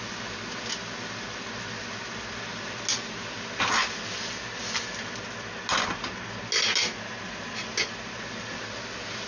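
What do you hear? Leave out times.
Spaghetti and clams being tossed and stirred in a metal frying pan: scattered clinks and knocks of a silicone spatula and clams against the pan.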